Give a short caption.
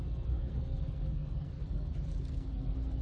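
Low steady rumble of a car's engine and tyres, heard from inside the cabin while the car drives slowly.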